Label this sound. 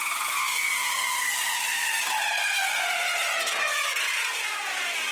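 bearing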